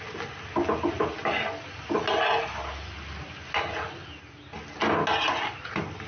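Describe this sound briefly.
Methi paratha frying in desi ghee on an iron tawa, sizzling steadily, while a steel spoon spreads the ghee, scraping and tapping against the paratha and the pan in many short clicks.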